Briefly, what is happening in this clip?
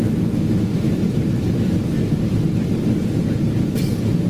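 Cabin noise inside a Boeing 777-200 climbing out after takeoff: a loud, steady low rumble of engines and airflow.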